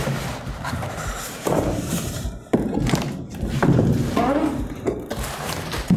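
Cardboard box and polystyrene foam packaging being handled and pulled apart: continuous rustling and scraping with scattered knocks and thuds.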